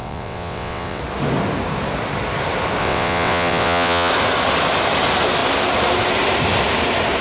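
Newag Griffin EU160 electric locomotive and its intercity coaches passing, a steady rush of wheels on rails. It swells from about one and a half seconds in, is loudest midway, then eases a little.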